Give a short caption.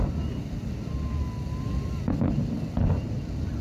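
Aerial fireworks shells bursting in sharp bangs, about seven in all.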